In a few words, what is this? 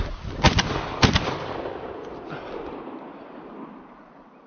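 shotgun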